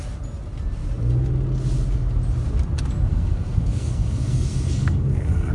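Toyota Camry's four-cylinder engine running with road noise, heard from inside the cabin while driving: a steady low hum whose note strengthens for a second or so about a second in. The engine has a cylinder misfire that the owner traces to a faulty ignition coil pack.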